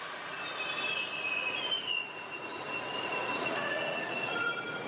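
Steel wheels of an old MBTA Orange Line 01200-series subway train squealing as it moves through the station. Several high-pitched squeal tones overlap, starting and shifting over a steady running rumble, and are strongest about two seconds in.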